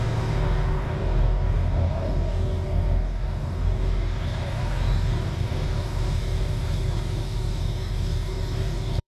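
A tractor engine running steadily with a deep, even hum; the sound cuts off abruptly about eight and a half seconds in, leaving dead silence.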